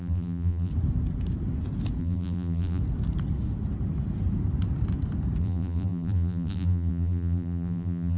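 A cat licking and eating wet food from a plastic pouch held to its mouth, making scattered small clicks and crinkles that are thickest in the middle. Under them runs a steady low rumble.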